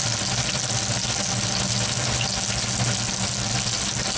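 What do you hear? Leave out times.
Beef hamburger patties, broken up into crumbles, sizzling steadily in a frying pan, on a heat the cook suspects is too high. A low steady hum runs underneath.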